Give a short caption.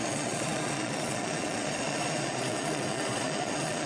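CNC wood router's spindle running a straight router bit through a wood door panel: a steady high whine over the hiss of the cut.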